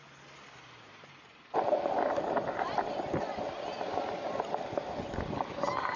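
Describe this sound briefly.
Small hard wheels rolling on a concrete path, a steady rumbling hiss.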